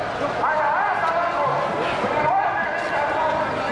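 Crowd hubbub: many people talking at once in the open air, their voices overlapping. A louder voice stands out about half a second in and again about two and a half seconds in.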